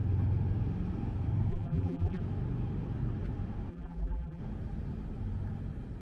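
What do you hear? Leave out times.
Street traffic ambience.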